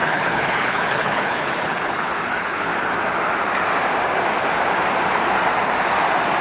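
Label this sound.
jet engine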